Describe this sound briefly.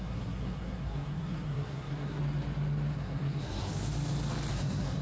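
Ariens Ikon zero-turn mower's engine running steadily as it mows, with a string trimmer's high whine running at the same time.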